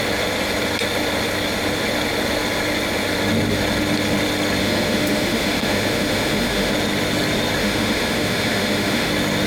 Sound effects > Other mechanisms, engines, machines
Old washing machine from the 90s, Bosch WFA2070.
The entire washing process, from start to finish Tascam DR680 Mk2 and four microphones - Rode NT4, Placed close to the washing machine door - AKG C1000S, Placed at the top of the washing machine - First pickup microphone, Placed inside the detergent container - Second pickup microphone, Placed on the mechanical controller I removed the top cover of the washer for better sound By the way, This washing machine is 30 years old and has never broken down, it still works perfectly.
Machine, Home, Washer, Mechanism, Machinery